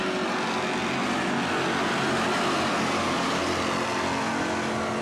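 A pack of short-track stock cars racing at full throttle, many engines running together. It swells to loudest about halfway through as the field passes.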